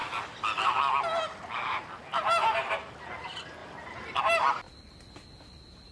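A large flock of flamingos honking, many calls overlapping in loud bursts, cutting off suddenly about four and a half seconds in. After that there is only a faint, steady, high-pitched tone.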